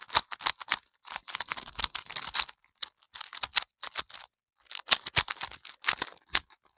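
Magnetic GAN 2x2 speed cube being turned quickly by hand: rapid clicking of its layers, in runs broken by short pauses.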